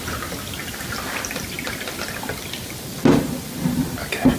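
A faint trickle of coffee pouring from a Bodum French press into a ceramic mug. About three seconds in, the press is set down on a wooden cutting board with a sharp knock, followed by a couple of lighter knocks.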